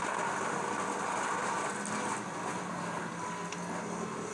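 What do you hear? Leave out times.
Excavator engine running steadily while the machine rips into a wood-framed house, with surges of crunching and cracking timber.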